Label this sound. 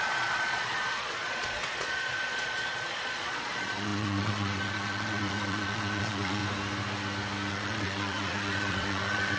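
hair dryer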